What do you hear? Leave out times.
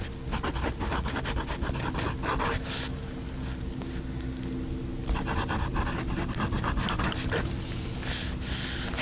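A fine steel fountain-pen nib scratching across paper as words are written, stroke by stroke, with the light feedback of the nib on the paper. A faint steady hum runs underneath.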